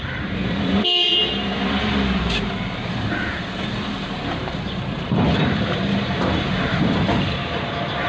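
A vehicle horn toots once, briefly, about half a second in, over a steady hum of street traffic. A sudden thump follows a little past halfway.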